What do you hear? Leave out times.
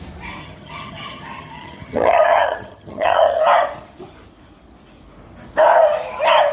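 Dogs barking in play.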